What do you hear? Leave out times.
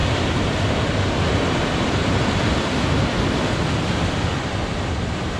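Steady rushing noise of sea surf, even and without distinct wave breaks.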